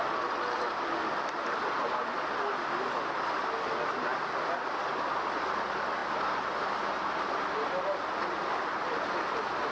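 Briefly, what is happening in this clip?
Steady noise of an open canal tour boat under way, with a faint murmur of indistinct passenger voices.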